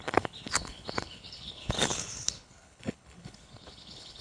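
Birds chirping and calling in a quick run of sharp, high notes from about half a second to two and a half seconds in. A high, buzzy trill sounds before and after the run.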